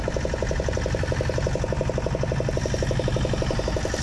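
Small fishing boat's diesel engine running steadily, a fast even beat over a low rumble.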